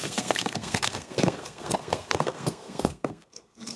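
Handling a cardboard parts box: a quick, irregular run of knocks, thumps and rustles that eases off after about three seconds.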